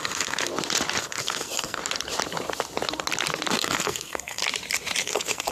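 Earbud packaging being handled and opened by hand: a dense, irregular crinkling and crackling with many small clicks.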